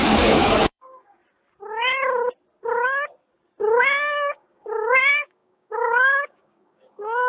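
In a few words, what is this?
cat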